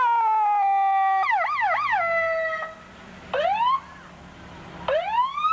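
Emergency vehicle siren being sounded in short bursts: a wail winding down in pitch, a quick rapid warble, then two short rising whoops, with a brief steady tone near the end.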